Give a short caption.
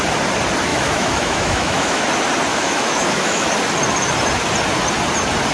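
The Ganges running fast over a shallow, stony riverbed: a steady, even rushing of water.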